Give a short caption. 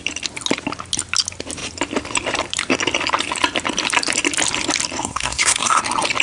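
Close-miked wet chewing and slurping of creamy white-sauce pasta with shrimp, full of small sticky mouth clicks and smacks.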